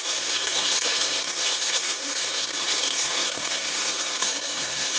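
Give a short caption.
Stick (MMA) welding arc crackling and hissing as a UONI-13/55 electrode is run on rusty steel on a DEKO 200 inverter welder.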